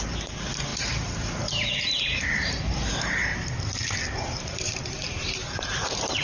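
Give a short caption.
Fingers scratching and pressing into dry, gritty garden soil, a faint crunching with many small clicks of grit.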